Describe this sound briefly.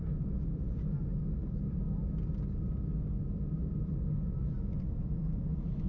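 Inside the cabin of an Airbus A320 taxiing onto the runway: a steady low engine drone with rumble from the wheels.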